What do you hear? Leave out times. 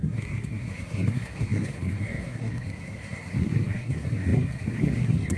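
Low, uneven rumble of wind and handling on the microphone.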